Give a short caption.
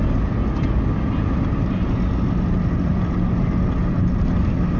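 Car driving at a steady cruising speed, heard from inside the cabin: a steady rumble of engine and tyres on the road.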